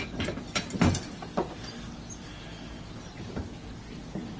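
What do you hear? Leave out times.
Clinks and knocks of a metal mounting bracket being handled and fitted against a kayak's stern. The knocks are scattered.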